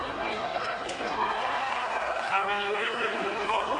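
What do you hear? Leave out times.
Basketball bouncing on a hardwood court during live play, over continuous arena noise with voices.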